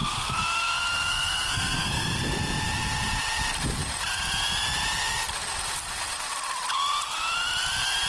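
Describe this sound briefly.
Traxxas Slash RC truck's electric motor and drivetrain whining as it drives.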